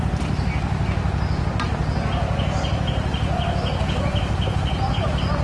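Noodles boiling in a large metal wok while a slotted metal spatula stirs them, with two sharp knocks of the spatula against the pan, about two seconds in and near the end. An insect keeps up a high, evenly pulsed chirping, pausing briefly early on and resuming about two seconds in.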